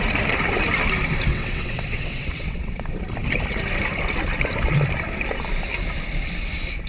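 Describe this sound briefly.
Scuba diver breathing through a regulator underwater.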